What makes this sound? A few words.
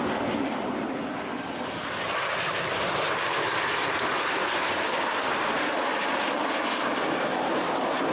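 jet aircraft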